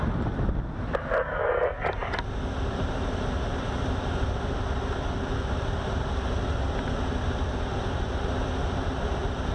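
Fire tanker truck's engine running, heard from inside the cab as a steady rumble. A few knocks and clatter come between about a half and two seconds in.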